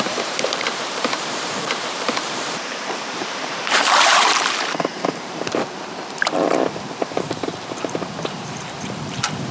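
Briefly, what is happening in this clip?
Small waves lapping and slopping against an inflatable pontoon.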